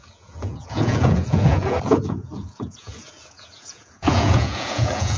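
Wooden building materials being pulled out of a car's boot. An MDF board is slid out first. About four seconds in comes the loudest sound: a wooden pallet dragged and scraped across the boot for about a second and a half.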